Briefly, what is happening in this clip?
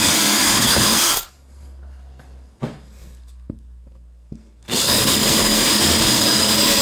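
Cordless drill boring holes through a thin plywood board.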